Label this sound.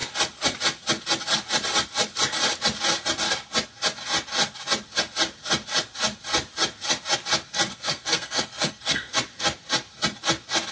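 strobe firework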